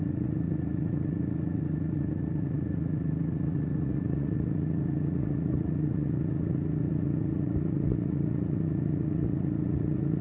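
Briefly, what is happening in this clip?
2014 Ducati Hyperstrada's 821 cc L-twin engine running under way at steady revs, its note holding an even pitch.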